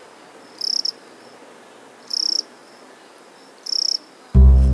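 Cricket chirping, three short high chirps about a second and a half apart over an otherwise quiet background. About 4.3 s in, a loud, deep, pitched note cuts in suddenly and is the loudest sound.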